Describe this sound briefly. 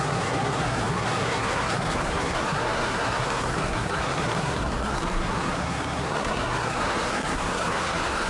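Tatra 8x8 trial truck's diesel engine running steadily as it crawls through a deep mud pit, with rain hissing over it.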